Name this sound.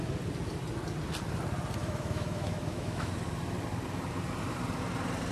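engine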